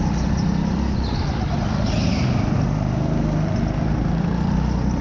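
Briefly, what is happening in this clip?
Racing go-kart heard from on board while lapping at speed: a steady, loud motor drone whose pitch rises and falls again and again as the kart speeds up and slows for corners.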